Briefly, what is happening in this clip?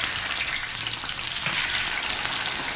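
Pieces of marinated, starch-coated snakehead fish frying in hot tea oil in a large wok.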